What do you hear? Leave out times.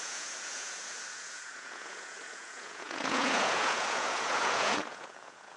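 Freefall wind rushing steadily past a skydiver's helmet camera.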